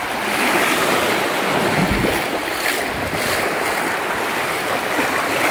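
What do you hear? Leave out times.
Small waves washing up over sand and surging through shallow water.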